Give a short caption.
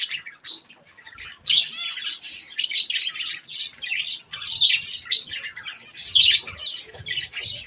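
Mixed aviary flock of budgerigars and zebra finches chattering and calling: many short, high-pitched calls overlapping continuously with no pause.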